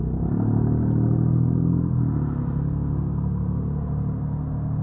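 A motor engine running close by: a steady low rumble that starts abruptly, swells about a second or two in, then eases off a little.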